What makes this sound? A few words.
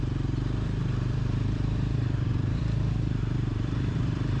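motorcycle engine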